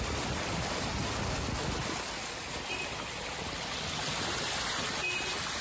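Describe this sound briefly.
Steady rushing noise of heavy rain and floodwater flowing along a street.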